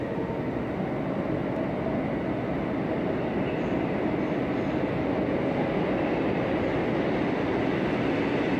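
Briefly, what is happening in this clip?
Busan Metro Line 1 subway train pulling into an underground station.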